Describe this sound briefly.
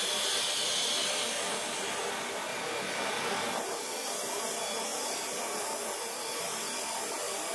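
Komo VR510 CNC router's 22 HP spindle running and routing a wooden panel: a steady rushing noise with a thin high whine.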